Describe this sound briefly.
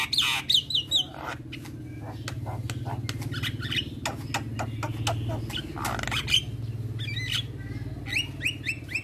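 Young Javan myna singing: a long, varied run of harsh squawks, fast clicking chatter and rapid repeated whistled notes, broken by short pauses.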